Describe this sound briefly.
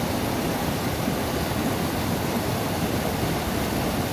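A small mountain river rushing through boulders in a white-water chute, heard close up as a steady, unbroken rush of water.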